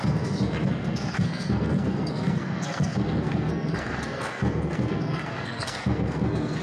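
Basketball game sound in a sports hall: the ball bouncing on the court as it is dribbled, with short sharp knocks throughout, over players' and spectators' voices.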